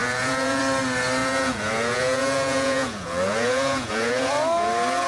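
Polaris snowmobile engine running at high revs under load in deep snow, its pitch dipping briefly twice around the middle and then climbing higher toward the end.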